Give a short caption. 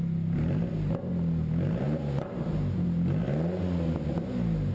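Nissan 200SX S14A's turbocharged SR20DET four-cylinder engine running, heard at the exhaust, on its first run after a head gasket change and head rebuild.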